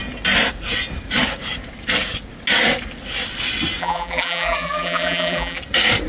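Repeated scraping, rasping strokes at an uneven pace, about one every half second to a second, with a faint brief voice-like call about four and a half seconds in.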